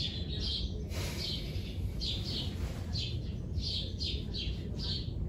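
A small bird chirping repeatedly in short, high chirps, about two a second and irregularly spaced, over a steady low background rumble.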